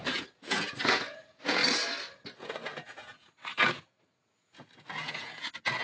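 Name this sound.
dishes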